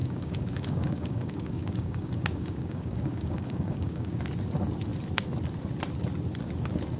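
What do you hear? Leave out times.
Split wood logs burning in a fireplace: a faint low rush of flame under frequent, irregular sharp crackles and pops from the burning wood.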